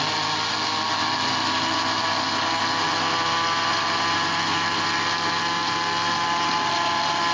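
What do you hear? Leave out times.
Electric countertop blender running steadily at speed while grinding dried eggshells into powder, a motor whine over a dense grinding hiss.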